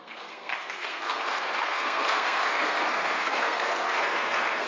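Crowd applauding, starting faintly and swelling about a second in, then holding steady, just after a live orchestra's closing chord.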